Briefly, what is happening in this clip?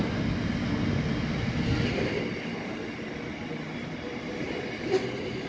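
Pacific National freight train passing close by at speed: the deep rumble of its diesel-electric NR class locomotives.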